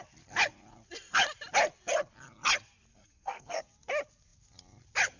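Corgis barking and yipping: about a dozen short, sharp barks in quick, irregular succession.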